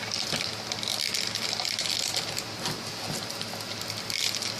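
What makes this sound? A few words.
fabric rustling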